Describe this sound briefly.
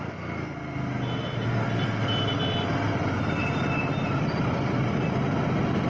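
Royal Enfield Continental GT 650's parallel-twin engine running under way.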